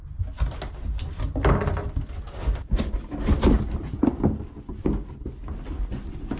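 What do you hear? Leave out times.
Cardboard shipping box being cut and pulled open by hand: irregular scraping, tearing and rustling of cardboard flaps with dull knocks.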